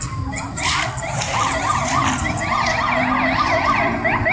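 Police siren in a fast yelp, its pitch sweeping up and down about three times a second, starting about a second in.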